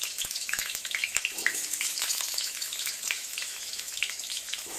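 Hot oil in a kadhai sizzling and crackling as small potatoes are dropped in one by one, with a few soft knocks in the first second and a half as pieces land in the pan.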